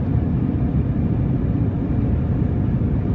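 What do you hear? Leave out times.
Cabin noise of an Airbus A320 in flight: its two IAE V2500 turbofan engines and the rushing airflow make a loud, steady low drone, with a few faint steady hum tones above it.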